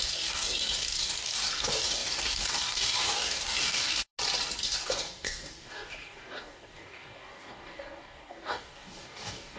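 Water running from a tap into a washbasin, an even rush that stops about five seconds in. After that only faint small splashes and rustles are heard.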